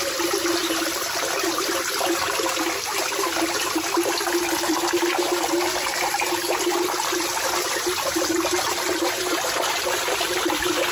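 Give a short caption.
Steady trickling water, with a low wavering hum beneath it that drops out briefly now and then.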